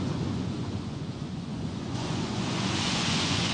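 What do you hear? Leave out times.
Stormy wind and heavy sea.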